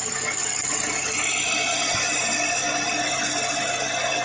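Milling machine running with a 12 mm end mill cutting a slot as the table is wound in by hand: a steady hum and hiss with several held tones, a higher tone joining about a second in.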